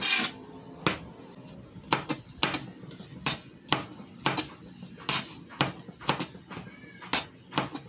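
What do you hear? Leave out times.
Chef's knife chopping garlic cloves on a plastic cutting board: quick, irregular taps of the blade on the board, with a few louder knocks.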